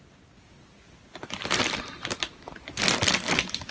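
Glossy paper pages of a model-kit instruction booklet rustling and crinkling as they are handled and turned. It starts about a third of the way in, after a moment of near silence.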